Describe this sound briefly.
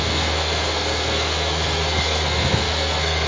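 Diesel engine of a tracked excavator running steadily.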